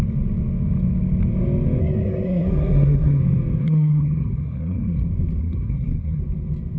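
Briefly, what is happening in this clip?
Porsche 911 SC's air-cooled flat-six heard from inside the cabin, pulling hard with its pitch rising in three sweeps and dropping back between them at gear changes or lifts.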